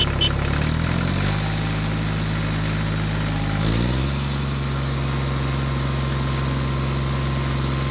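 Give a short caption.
Tractor engine running steadily at a low idle.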